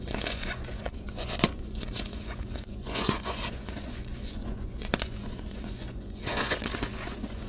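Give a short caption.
Blocks of gym chalk being crushed and crumbled by hand in cornstarch powder: dense, loud crackling crunches over a steady low hum.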